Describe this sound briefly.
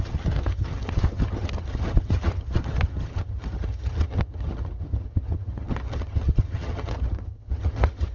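A cotton swab rubs and scrapes against the silicone ear of a 3Dio binaural microphone, heard as dense, close crackling.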